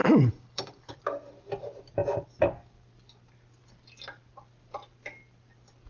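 A slotted spatula knocking and scraping against a cooking pot while a whole boiled cauliflower head is lifted out: a string of light clicks and knocks, with a louder sliding sound just after the start.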